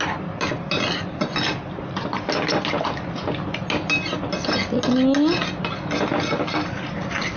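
Metal fork beating eggs in a ceramic bowl: rapid, irregular clinks of the fork against the bowl, with one short rising tone about halfway through.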